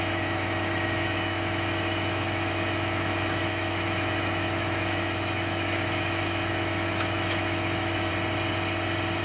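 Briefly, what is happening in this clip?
Military truck's diesel engine idling steadily.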